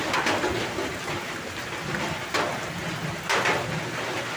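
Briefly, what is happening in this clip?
Steady patter of rain.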